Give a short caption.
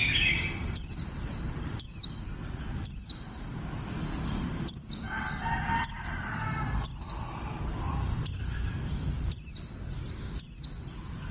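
White-eye (vành khuyên) calling.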